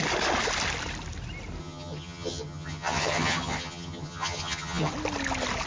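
A big splash as a child falls backwards into an above-ground pool. It is followed by water sloshing and a couple of smaller splashes as he floats and swims.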